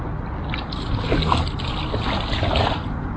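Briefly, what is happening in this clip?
A small hooked smallmouth bass splashing and thrashing at the water's surface as it is reeled in to the bank.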